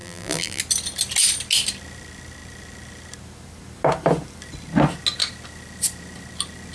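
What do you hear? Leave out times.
A pint glass being handled and set down on a bar counter.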